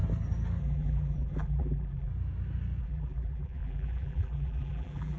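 Lifted Toyota 4Runner's engine running low and steady as the truck creeps over a crest and noses down a steep dirt drop. A short, noisy burst comes near the end, as the truck tips nearly vertical.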